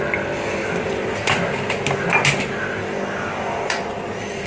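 Plastic hand-press lemon squeezer being pressed over a glass of tea, giving a few faint clicks and drips about one and a half, two and a half and four seconds in, over a low steady hum.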